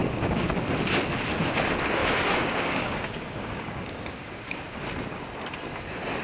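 Wind rushing over the microphone of a moving e-bike, over the hum of city traffic. The wind noise is loud at first and eases about three seconds in.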